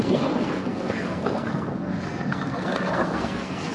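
Water lapping and splashing around a kayak hull, with a few small knocks and a faint steady low hum underneath.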